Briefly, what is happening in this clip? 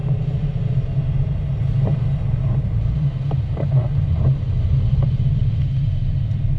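Car driving on a wet road, heard from inside the cabin: a steady low rumble of engine and tyre noise, with occasional light ticks.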